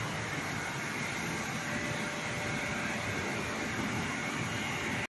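Glass-processing machinery running in a factory: a steady mechanical noise with a faint steady whine. It cuts off suddenly near the end.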